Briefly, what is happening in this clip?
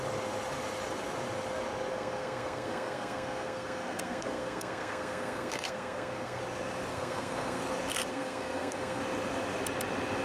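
Two short horn blasts from an approaching passenger train.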